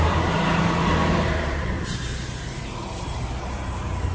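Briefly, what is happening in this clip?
Street traffic on a rain-wet city street.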